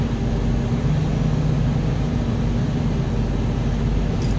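Semi-truck's diesel engine running at low speed, a steady low drone with road and cab noise, heard from inside the cab as the truck rolls slowly.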